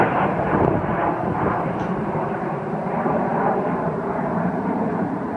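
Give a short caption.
Jet noise from an F-35A Lightning II's single Pratt & Whitney F135 afterburning turbofan as the fighter flies past and away.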